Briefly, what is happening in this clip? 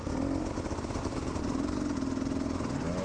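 Enduro dirt bike engine running as the bike is ridden, its revs rising and falling with the throttle.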